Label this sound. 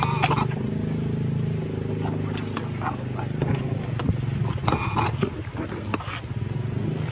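monkey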